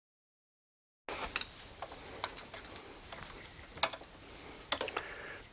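Silence for over a second, then faint handling noise with a few sharp, isolated clicks and taps as a gloved hand routes electrical wire along a lawn mower's metal handle.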